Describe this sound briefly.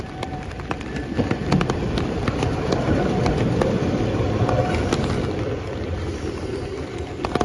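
Heavy rain falling, with scattered sharp ticks of drops.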